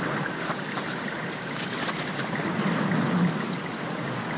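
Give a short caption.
Transmission fluid draining in a thin stream from a car's open transmission drain plug, trickling steadily into a drain pan. Faint.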